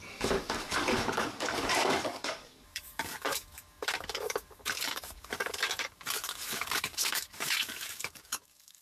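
Unpacking a reverse-osmosis filter kit: packaging rustles, then small hard plastic parts clatter and click against each other as they are handled. The sound stops abruptly near the end.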